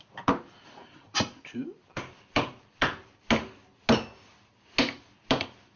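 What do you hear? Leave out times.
A knife point stabbing into the lid of a tin can to open it.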